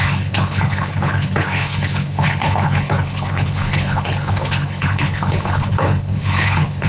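Steel spoon stirring thick semolina batter in a plastic bowl: soft irregular squelching with light clicks of the spoon against the bowl, over a steady low hum.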